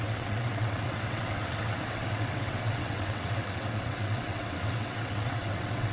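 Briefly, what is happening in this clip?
Small turbine helicopter running on the ground before lift-off.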